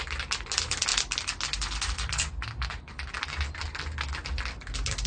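Aerosol spray-paint can being shaken: the mixing ball clatters inside in a rapid, continuous rattle, readying the paint for another coat.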